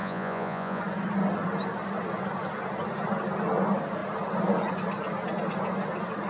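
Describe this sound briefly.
Outdoor ambience: a steady high-pitched insect drone over a low steady hum, with faint scattered chirps.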